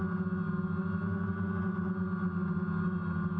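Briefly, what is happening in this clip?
DJI Phantom quadcopter's four electric motors and propellers running steadily in flight, a close, loud whine heard from the GoPro mounted on the drone, with small wavers in pitch as it holds and adjusts its position.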